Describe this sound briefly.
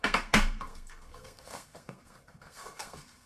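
Shrink-wrap being slit with a knife and torn off an Upper Deck The Cup hockey card box, with crinkling plastic and a run of clicks and knocks as the box is handled and opened on a glass counter.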